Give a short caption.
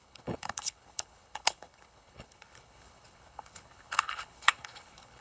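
Hands handling packaged chipboard sticker sheets and a paper embellishment pack: soft crinkles, scratches and light taps of card and packaging, coming in several short bursts between quieter stretches.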